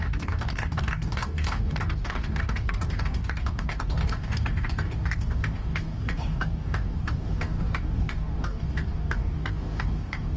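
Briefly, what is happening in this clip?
Steady low rumble inside a Boeing 747-400's cabin as the jet rolls out on the runway after landing, engines near idle.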